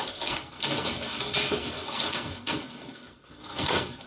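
Metal roller-ball shower curtain hooks clattering and scraping as they slide along a curved stainless steel shower rod, in an irregular run of clicks and rasps, with one loud sharp clack just before the end.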